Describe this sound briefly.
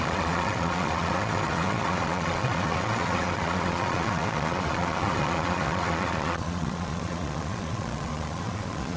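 Metal lathe turning a cast iron piston blank, the cutting tool taking a cut: a steady machine whirr with faint steady tones.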